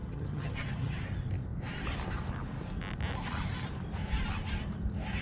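Wind rumbling on the microphone, with irregular swishing hisses coming and going several times.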